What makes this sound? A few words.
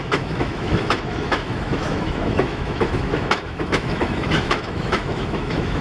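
steam train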